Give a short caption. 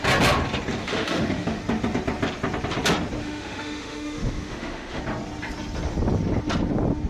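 GROWI firewood processor running with a steady hum, split firewood pieces clattering and knocking irregularly as they tumble along its conveyors.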